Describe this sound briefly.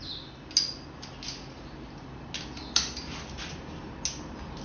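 Scattered sharp metallic clicks and clinks of hand tools and metal parts being handled under the hood.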